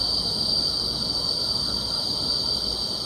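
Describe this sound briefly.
Steady chorus of singing grass insects on a summer night: a continuous high-pitched trill that never breaks, with a fainter, higher band above it.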